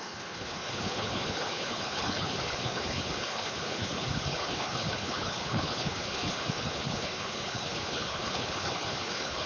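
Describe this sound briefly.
Mountain stream cascading over boulders in a small waterfall.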